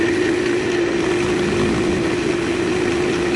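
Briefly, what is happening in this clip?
Wood lathe running at a steady speed with an even motor hum while friction polish is rubbed onto the spinning cherry vase with a paper towel.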